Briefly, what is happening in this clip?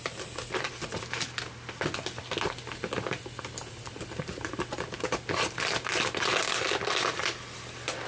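Scissors snipping through a thin clear plastic vacuum-seal bag, the plastic crinkling and crackling as it is cut and pulled open by hand.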